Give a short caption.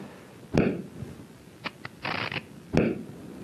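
Audio of a single human neuron's action potentials played over a loudspeaker.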